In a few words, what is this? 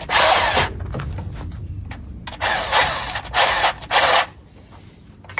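grease gun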